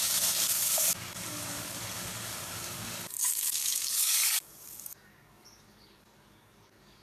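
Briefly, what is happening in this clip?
Food sizzling and frying in a cooking pot, in a few loud stretches of hiss that start and stop abruptly.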